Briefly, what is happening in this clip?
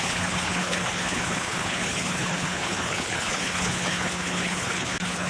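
Wind gusting on the microphone and small waves lapping at the shoreline, over a steady low hum.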